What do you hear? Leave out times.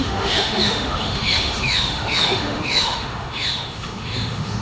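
Bird calls.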